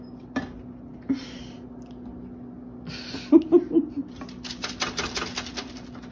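Metal spoons clicking and scraping against each other and the mixing bowl while chocolate chip cookie dough is scooped and dropped onto a parchment-lined baking sheet. A few single clicks come first, a louder clatter comes about halfway through, and then a fast run of scraping clicks follows, all over a faint steady hum.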